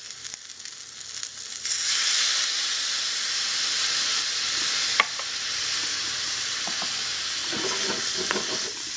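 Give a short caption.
Food frying in a miniature aluminium wok over a tiny gas flame: a steady sizzle with the clicks and light scrapes of stirring.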